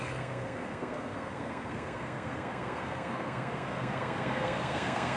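Distant engine noise, a steady hum that grows slowly louder, from passing traffic or an aircraft overhead. Two short ticks near the end.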